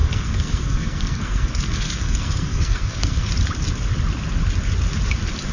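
Melting estuary ice dripping and trickling: many small, irregular drips and ticks over a steady watery hiss, with a steady low rumble underneath.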